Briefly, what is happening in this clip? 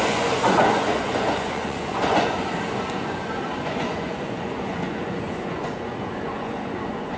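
Kintetsu limited express train passing through the station without stopping.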